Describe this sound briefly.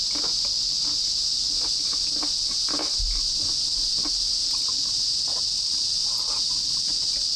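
Steady, unbroken drone of a summer insect chorus, with a few soft clicks and knocks scattered through it from eating and handling a cup at the table.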